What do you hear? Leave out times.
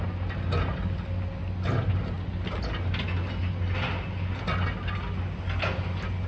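High-reach demolition excavator working a building: its diesel engine runs with a steady low drone while the jaw attachment breaks concrete, giving irregular cracks, knocks and clatters of falling debris.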